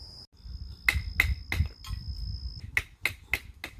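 Firewood being split on a wooden board: sharp wooden knocks of a blade being struck through the wood, three in quick succession and then about five more after a short pause. A steady high insect drone sounds under the first strikes and then stops.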